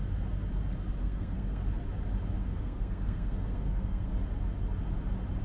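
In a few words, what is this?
vending machine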